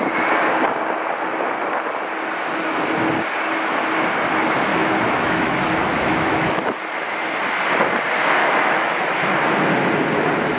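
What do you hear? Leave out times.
Jet engines of a Boeing 747-400 freighter running as it rolls along the runway: a loud, steady rush of jet noise.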